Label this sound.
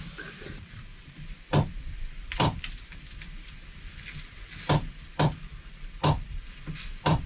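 knife chopping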